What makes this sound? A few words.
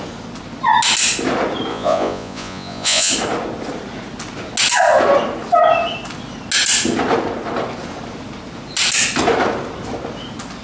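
clicker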